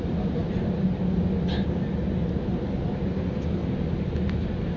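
Steady running noise of a Bombardier Talent 2 (DB class 442) electric multiple unit at speed, heard inside the passenger compartment: an even low hum and rumble of the train running on the rails.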